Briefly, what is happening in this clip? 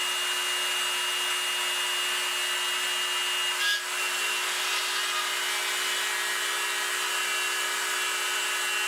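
CNC-converted Proxxon MF 70 mini milling machine cutting aluminium plate.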